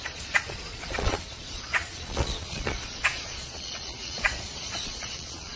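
Vultures' beaks pecking and tugging at a carcass's tough hide: a few faint, scattered taps and clicks over a quiet background.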